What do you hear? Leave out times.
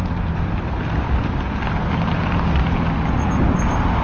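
Steady city street ambience: road traffic noise with a constant low rumble.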